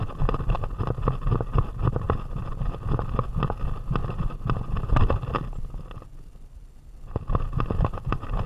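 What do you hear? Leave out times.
Action camera bouncing on a running greyhound's tactical vest: a dense, irregular clatter of knocks and rubbing from the jolting mount and the dog's strides over a low rumble.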